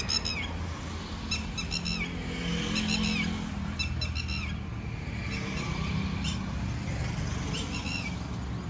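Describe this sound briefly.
Red-wattled lapwing calling repeatedly, sharp high notes in quick runs, over a steady low rumble of road traffic.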